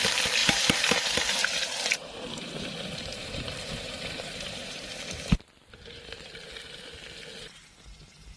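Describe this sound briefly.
Chopped red onions frying in hot oil in an aluminium pressure cooker.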